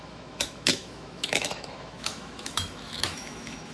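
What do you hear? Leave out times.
Fingerboard with Black River trucks and wheels being flicked through tricks on a countertop: sharp clacks as the tail pops and the board lands, about fifteen at uneven intervals, some in quick pairs.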